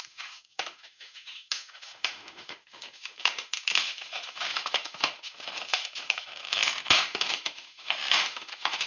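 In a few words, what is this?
plastic packaging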